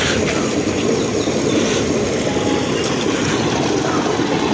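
Steady low rushing background noise with no distinct events.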